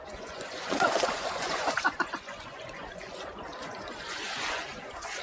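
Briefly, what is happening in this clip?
Small waves lapping and trickling on a sandy shore.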